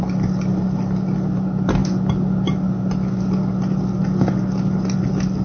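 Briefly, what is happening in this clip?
Wire whisk stirring a thick flour-and-egg batter in a glass bowl, with many light, irregular clicks of the wires against the glass. A steady low hum runs underneath.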